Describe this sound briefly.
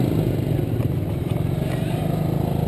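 Motorbike engine running at low road speed, a steady low drone that swells slightly.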